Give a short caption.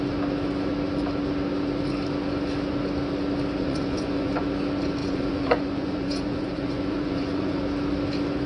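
A steady machine hum on one low held pitch, unchanging throughout, with three short clicks.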